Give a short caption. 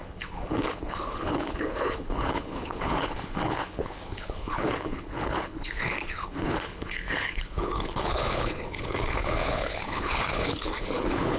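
Close-up crunching and chewing of packed shaved ice in the mouth: a dense, continuous run of rapid crunches.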